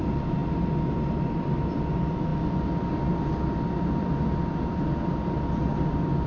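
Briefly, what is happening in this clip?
Train running on rails: a steady rumble with a constant whine.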